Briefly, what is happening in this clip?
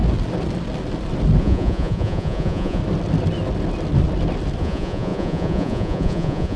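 Steady rain with low rumbles of thunder.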